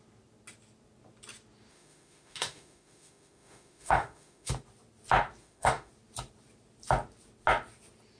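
Wooden spatula chopping down through an egg omelette in a frying pan, its edge knocking on the pan bottom: a few faint taps, then from about three and a half seconds in six or seven sharp knocks about half a second apart.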